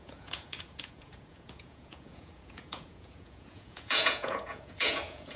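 Spark plug being fitted into an ATV ignition coil's plug cap amid handled wiring: light scattered clicks, then two louder sharp scraping knocks about a second apart near the end.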